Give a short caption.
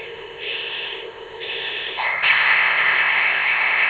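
An MTH HO-scale Union Pacific SD70ACE model locomotive's sound system plays diesel sounds through its small onboard speaker.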